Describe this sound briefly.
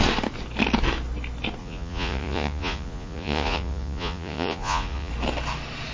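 Two people biting into and chewing Zapp's kettle-style potato chips.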